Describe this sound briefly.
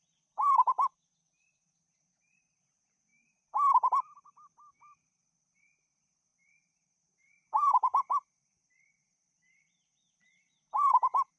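Zebra dove (perkutut) cooing.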